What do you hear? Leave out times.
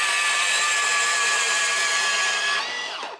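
Makita cordless portable bandsaw with a 12 to 14 teeth-per-inch blade cutting through thin-wall steel box section with a steady high whine.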